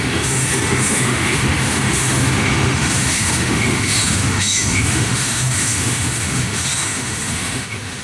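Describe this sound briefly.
Double-stack intermodal freight train rolling past at close range: a steady rumble and clatter of steel wheels on the rails.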